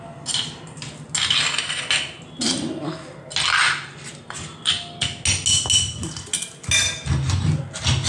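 A metal spoon scraping and clinking against a stone mortar as it stirs coarse, wet chutney paste. About six and a half seconds in, the stone pestle starts pounding and grinding in the mortar with repeated dull thuds.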